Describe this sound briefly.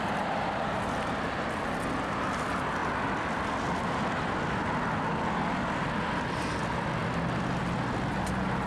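Steady road traffic noise from passing cars and trucks.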